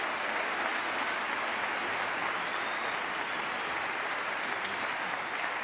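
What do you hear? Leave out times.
Large concert audience applauding steadily throughout a curtain call, with scattered cheers and whistles.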